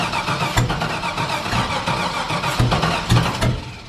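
Starter motor cranking the LS V8 over with a rough, pulsing rhythm. The engine does not catch, and the cranking stops about three and a half seconds in.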